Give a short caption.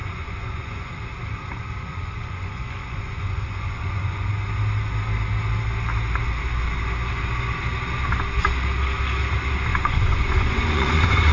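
Car driving along a town road, picked up by a car-mounted action camera.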